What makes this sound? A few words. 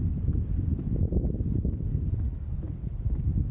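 wind noise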